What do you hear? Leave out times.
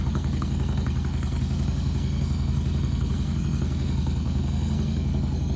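2014 Harley-Davidson Softail Deluxe's V-twin engine idling steadily, with no revving.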